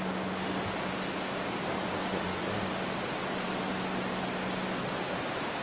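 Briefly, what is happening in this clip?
Steady rushing of water spilling over a four-foot man-made dam inside a cave, with a steady low hum through most of it.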